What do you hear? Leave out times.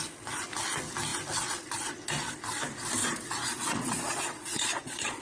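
Metal spoon stirring a thick sauce in a stainless steel saucepan, scraping the bottom and clinking irregularly against the sides of the pan.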